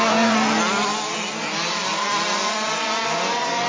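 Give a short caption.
Several fifth-scale petrol RC cars racing together, their small two-stroke engines making many overlapping notes that rise and fall over and over as the throttles open and ease off.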